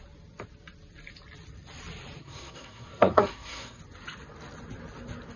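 Hot water poured in a short, quiet trickle from a thermos cap-cup into a cup of instant curry rice, starting about one and a half seconds in, with a sharp knock of the cup or utensil partway through.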